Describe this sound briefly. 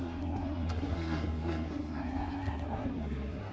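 Several demolition derby minivan engines running together with a steady low drone, revving up now and then.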